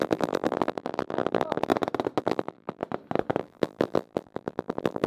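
Rapid small-arms gunfire in a firefight: many rifle shots, several a second, overlapping, easing off briefly about two and a half seconds in and then picking up again.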